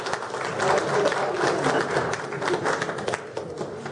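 Applause from a small standing audience, many hands clapping at once, thinning out near the end.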